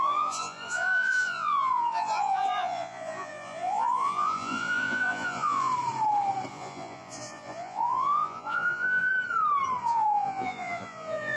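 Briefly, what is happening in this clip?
Ambulance siren wailing.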